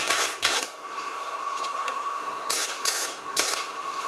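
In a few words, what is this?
MIG welder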